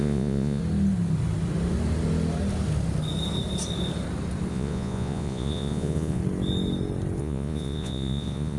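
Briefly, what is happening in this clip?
Busy street traffic heard from a moving bicycle: motorbike and minibus engines running close by, their pitch rising and falling as they accelerate and ease off, over a steady rumble of wind and road noise.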